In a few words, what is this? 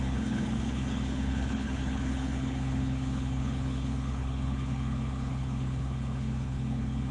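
tractor engine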